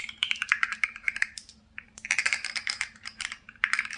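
A stack of nested hard plastic cups being tapped in quick clicking runs. There are two runs of about a second and a half each, with a short pause between them.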